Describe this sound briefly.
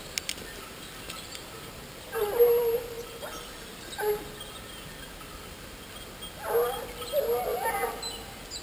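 Distant hunting hounds baying faintly in four short spells of a few cries each, giving tongue on the scent of a wild boar.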